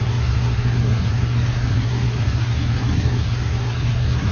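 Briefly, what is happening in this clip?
A steady low machine hum that holds at one even level throughout.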